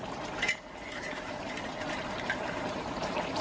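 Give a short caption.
A stew of pork and vegetables simmering in a metal wok while a utensil stirs it, scraping and clicking against the pan a few times.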